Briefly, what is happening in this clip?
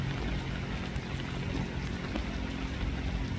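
Steady rain falling.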